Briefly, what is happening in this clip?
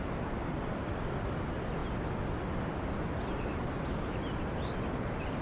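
Steady, even rushing noise.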